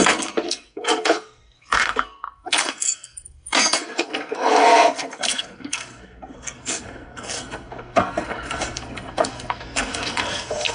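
Irregular clicks, knocks and short scrapes of hard plastic and metal parts being handled as the plastic end housing of an old Cricut Expression cutting machine is worked loose from its metal side plate.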